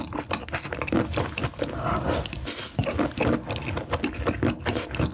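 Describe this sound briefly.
A person biting and chewing pieces of spicy red-sauced food, heard close up: many sharp, irregular clicks of biting and chewing follow one another.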